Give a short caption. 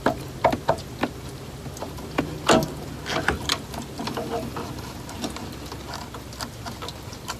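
Irregular light clicks and knocks from the old vacuum pump of a Mini Cooper S N14 engine being rocked back and forth by hand to break its seal and pulled off the engine.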